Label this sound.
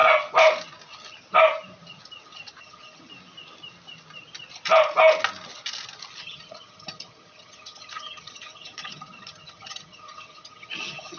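frying food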